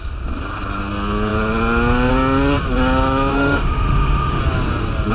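KTM 125 dirt bike engine accelerating. Its pitch climbs, breaks briefly for a gear change near three seconds in, climbs again, then drops as the throttle closes about a second later. Wind rushes over the microphone throughout.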